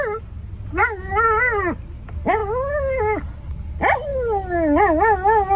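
Small dog crying in long, wavering, whining howls, three cries in a row with the last the longest, a distressed dog upset at being taken along. Under it runs the steady low rumble of the moving car.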